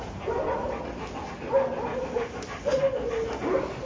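A dog whining in about three drawn-out, wavering whimpers.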